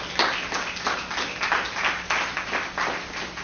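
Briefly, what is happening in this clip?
Small audience applauding.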